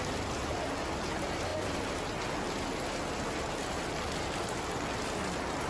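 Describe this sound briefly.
Heavy monsoon rain pouring steadily, a dense even hiss of rain on the ground and road.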